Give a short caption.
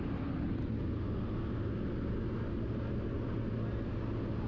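A light aircraft's engine and propeller droning steadily, heard from inside the cabin with air rushing in through the open jump door.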